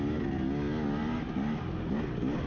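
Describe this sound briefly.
Off-road motorcycle engine ridden hard, its pitch rising and falling continually with the throttle and gear changes.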